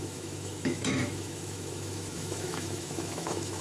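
Pot of spiced broth bubbling steadily at a boil, with one sharp clack about a second in.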